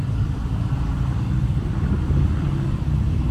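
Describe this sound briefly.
A car engine running and growing louder as the car approaches.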